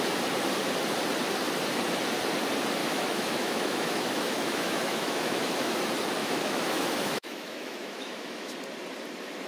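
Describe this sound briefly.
Fast-flowing river, high and quick with snowmelt, rushing steadily.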